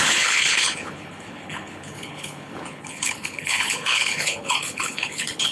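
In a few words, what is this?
panipuri eating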